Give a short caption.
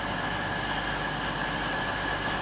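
East Midlands Trains Class 222 Meridian diesel multiple unit standing at the platform with its engines idling: a steady drone with a constant high whine.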